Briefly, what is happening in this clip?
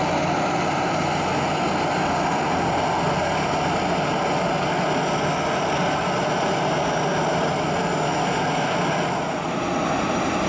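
Airbus A319-112's CFM56-5B turbofan engines at taxi idle: a steady jet whine and rush with a thin high tone above it.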